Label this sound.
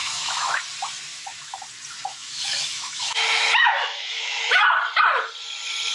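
puppy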